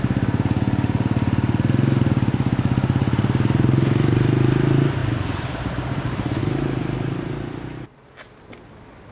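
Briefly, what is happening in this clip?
A combustion engine running with a fast, even low throb. It grows louder.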